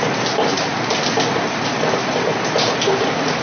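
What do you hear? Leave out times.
Steady rain falling, with individual drops striking close by in scattered sharp ticks.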